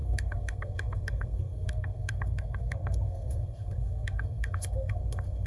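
iPad home button pressed again and again in a new screen's bezel, giving a string of small sharp clicks, some in quick runs of several a second, over a steady low hum; the button is being tested after its bracket was refitted, and it clicks well.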